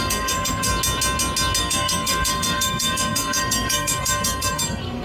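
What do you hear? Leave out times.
Railroad grade-crossing bell ringing in a rapid, even beat as the crossing signals activate and the gate lowers for an approaching train.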